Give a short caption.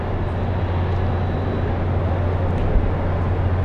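Steady urban street background: a constant low hum under a broad, even rush of noise, typical of nearby traffic.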